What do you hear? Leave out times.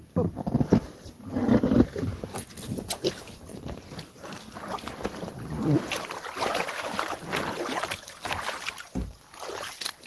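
Irregular knocks, scrapes and splashes as an inflatable kayak and paddles are handled at a pebble shore while people climb out, with footsteps on the stones.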